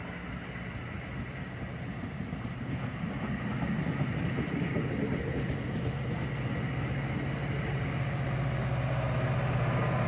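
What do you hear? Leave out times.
A diesel-hauled commuter train of bilevel passenger coaches passing close by, wheels rolling over the rails.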